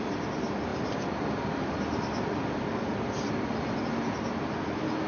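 Steady low background rumble and hiss, with a few faint, brief high clicks.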